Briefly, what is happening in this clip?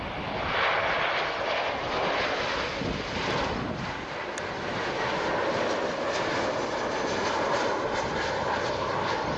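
Jet engines of twin-engine airliners on landing approach passing low.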